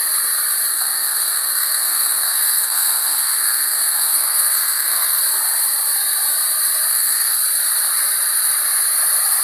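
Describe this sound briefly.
Waterfall pouring down rock into a pool.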